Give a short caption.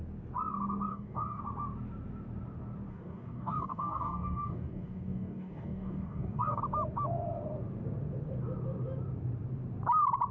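Zebra doves (perkutut) cooing.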